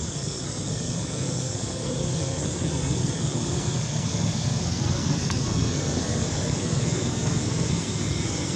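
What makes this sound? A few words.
ambient noise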